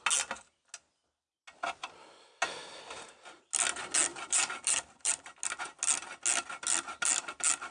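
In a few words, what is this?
ratchet wrench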